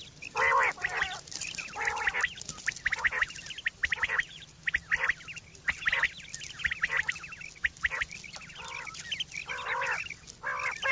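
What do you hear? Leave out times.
Quail calling: short notes repeated in quick clusters of several at a time, with brief pauses between clusters.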